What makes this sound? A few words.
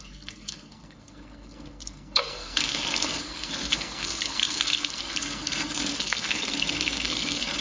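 water tap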